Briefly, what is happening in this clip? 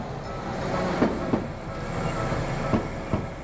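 Level-crossing warning bell ringing as a Tokyu Setagaya Line 300-series tram rolls past at low speed.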